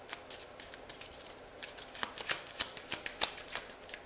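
Tarot cards being shuffled by hand: a quiet run of irregular, short card flicks and slaps, sparse at first and busier from about halfway through.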